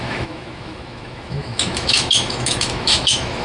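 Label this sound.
gas torch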